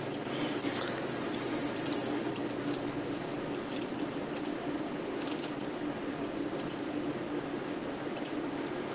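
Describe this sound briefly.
Wireless computer mouse buttons clicking now and then, in short sharp clicks at irregular intervals, over a steady low background hum.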